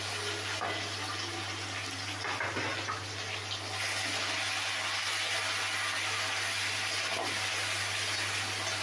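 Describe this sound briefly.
Chopped onions sizzling and frying in hot mustard oil in a wok, stirred with a spoon that scrapes against the pan a few times.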